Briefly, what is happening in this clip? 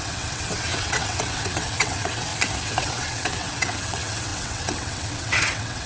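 Beef with garlic and onion sizzling in a pot while a spatula stirs it, knocking and scraping against the pot at irregular intervals.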